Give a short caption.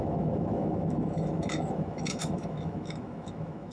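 Small silver pieces (bezels and short lengths of square wire) being set down and nudged into place on a soldering board: scattered light clicks and taps, over a steady low hum.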